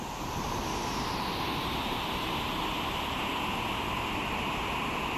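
Rain-swollen stream of white water rushing and churning down a rocky channel, a steady rush of water.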